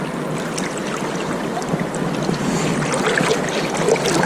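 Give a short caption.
River water running fast and steady around the wader, with scattered small splashes.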